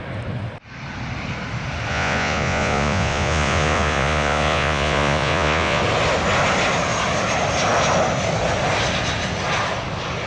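Jet engines of a low-flying Southwest Airlines Boeing 737 on its landing approach: a loud, steady roar with a thin high whine. It starts after a sudden cut a little over half a second in, swells over the next couple of seconds and eases slightly near the end.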